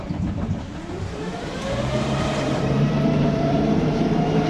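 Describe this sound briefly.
Glass-bottom tour boat's motor speeding up.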